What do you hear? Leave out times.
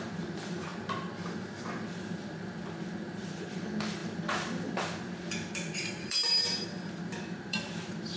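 Metal pots and kitchen utensils clattering and clinking in scattered bursts, three louder clatters well apart among several lighter clinks, over a steady low hum.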